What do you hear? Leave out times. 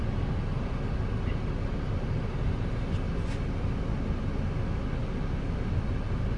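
Steady low rumble inside a Mazda CX-5's cabin with the engine running.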